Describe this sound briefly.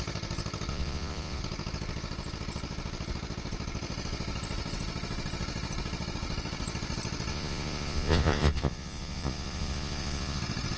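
1955 John Deere 40S's two-cylinder engine running steadily under way, with a fast, even pulsing. Late on, a brief, loud clatter or knock stands out above the engine.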